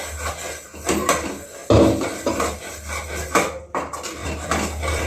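Metal spatula scraping and clinking in a kadhai while peanut powder is stirred into thick sugar syrup, with one louder knock about two seconds in.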